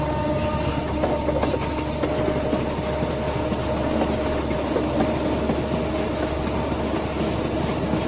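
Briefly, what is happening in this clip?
A railway car's bogie wheels running along the rails, heard close from beneath the car: a steady rolling rumble and rail noise. Faint whining tones in it rise slowly in pitch.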